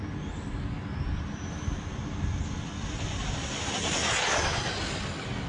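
WLtoys 124019 RC car's brushed electric motor whining at full throttle on a speed run, rising in pitch as it gathers speed. A short, loud rush of noise comes a little past the middle.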